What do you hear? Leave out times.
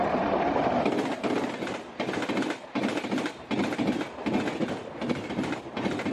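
Humsafar Express passenger coaches passing close at speed.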